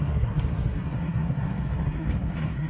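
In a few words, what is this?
diesel locomotive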